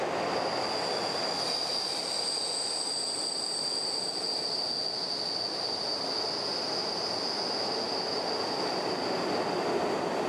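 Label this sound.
freight train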